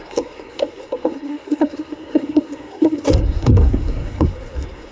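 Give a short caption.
A wooden pull-out sofa bed frame with slats being slid out and set up by hand: irregular knocks, clunks and rattles of wood, with heavier thuds in a few stretches as the extension is pulled out, the support legs put in and the cushions flipped down.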